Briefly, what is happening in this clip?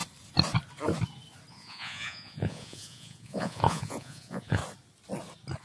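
Native pigs grunting while they root and feed in a pile of green vines: many short grunts at irregular intervals.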